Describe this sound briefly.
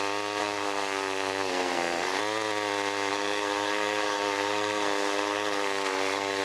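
Small vintage top-handle two-stroke chainsaw running at full throttle while cutting through a log. The engine note sags and recovers several times as the chain bites under load.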